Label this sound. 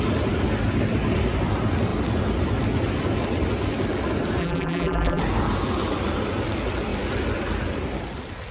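train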